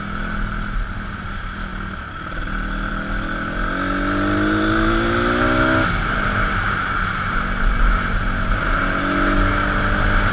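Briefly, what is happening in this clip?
Small pit bike engine running under way.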